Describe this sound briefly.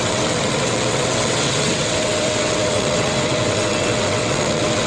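Large band sawmill running, its blade cutting through a wide trembesi (rain tree) slab: a steady mechanical drone with a constant whine.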